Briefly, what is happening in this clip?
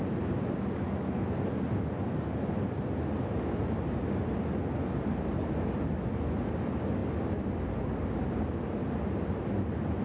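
Steady, even rumbling background noise of the large mosque hall during the silent final sitting of the prayer, with no distinct events.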